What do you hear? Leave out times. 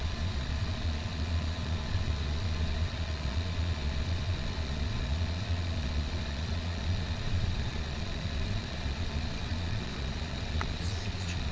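Steady low rumble and hum inside an Airbus A321's flight deck, holding even throughout.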